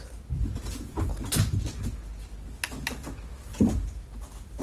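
Close handling noises: scattered light clicks and taps with soft rustling, the sharpest knock a little before four seconds in.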